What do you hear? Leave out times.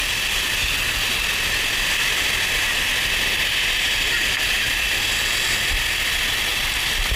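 Small surf washing onto a sandy beach, a steady hiss.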